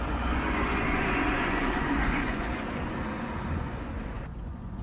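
A motor vehicle passing outside: a rushing noise over a low rumble swells to a peak about two seconds in, then drops away suddenly about four and a half seconds in.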